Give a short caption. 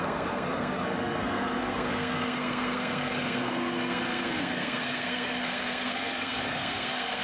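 Three-spindle CNC wood router running and cutting into a wooden door board, a steady loud noise of spindles and bits in the wood.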